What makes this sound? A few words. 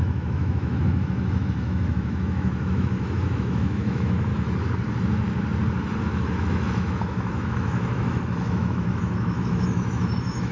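diesel locomotive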